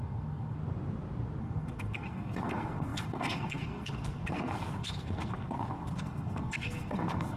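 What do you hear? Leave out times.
Tennis rally on a hard court.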